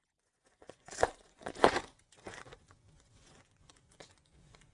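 Foil wrapper of a baseball card pack torn open in two quick rips, about one and two seconds in, then crinkling, with faint rustling of cards after.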